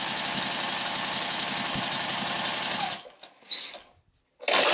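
Domestic sewing machine with a walking foot stitching steadily at a fast even rhythm, stopping abruptly about three seconds in. A short loud rustle follows near the end.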